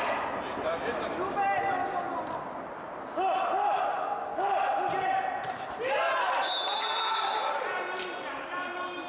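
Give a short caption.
Players shouting across an indoor five-a-side football pitch.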